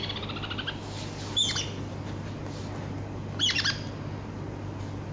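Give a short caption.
Small yellow pet parrots calling in short separate calls.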